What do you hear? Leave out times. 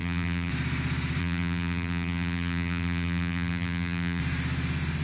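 Honda riding mower's engine running steadily while it drives the raised rear wheel through a freshly cleaned and rebuilt Tuff Torq K46 hydrostatic transaxle on a test run.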